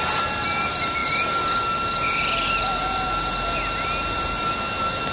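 Crickets keeping up a steady, unbroken high trill over low outdoor background noise, with a few short chirps sprinkled through.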